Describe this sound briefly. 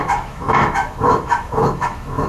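Large tailor's shears snipping through folded blouse fabric, a series of short crisp cuts.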